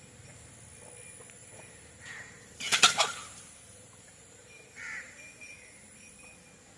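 A crow caws once, briefly, about two and a half seconds in, over a quiet outdoor background; a fainter, shorter sound follows about two seconds later.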